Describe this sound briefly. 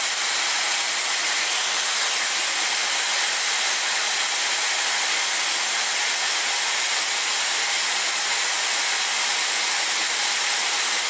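Electric drill running steadily with an abrasive stone drum mounted in its chuck: an even motor-and-fan whir with a hiss that holds unchanged throughout.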